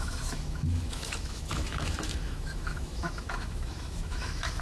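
Scattered light clicks, taps and rustles of a flexible waterproof LED strip light being handled and pressed around the inside of a metal sign letter, with a soft low thump just under a second in.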